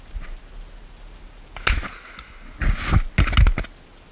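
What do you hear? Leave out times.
Shotgun shots.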